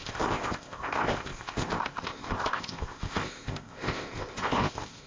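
Footsteps of a hiker walking along a trail: a steady run of short crunching steps, about one and a half a second.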